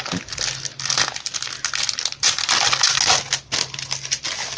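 Clear plastic sleeve of a packet of clear stamps crinkling as it is handled and turned over, in irregular crackles that are loudest a little past halfway.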